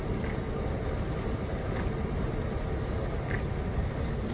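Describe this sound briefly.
Steady road and engine noise of a moving car, a low rumble with a few faint ticks.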